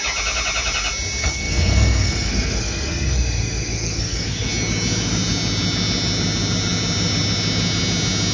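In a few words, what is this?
van engine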